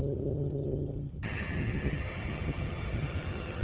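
Steady drone of a kei car's engine and road noise heard from inside the cabin while driving. About one and a half seconds in it cuts off abruptly and gives way to an outdoor hiss, with wind buffeting the microphone.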